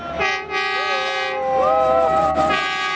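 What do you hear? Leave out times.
A rally truck's air horn blowing three long blasts.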